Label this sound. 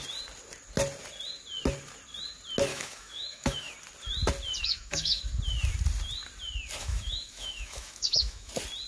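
hoe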